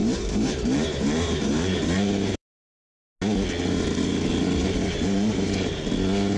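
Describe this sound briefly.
KTM SX 125 two-stroke dirt bike engine being ridden hard through snow.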